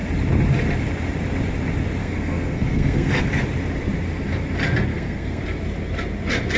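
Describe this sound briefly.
Kobelco excavator's diesel engine running steadily, heard from inside the operator's cab.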